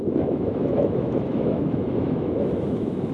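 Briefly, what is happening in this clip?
Wind buffeting the microphone: a steady rushing noise.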